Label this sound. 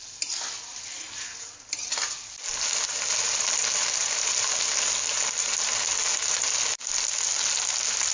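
stirring food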